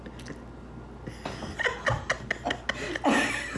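A toddler's chewing mouth noises close to the microphone: a quick run of wet smacks and clicks starting about one and a half seconds in, then one louder noisy puff of breath near the end.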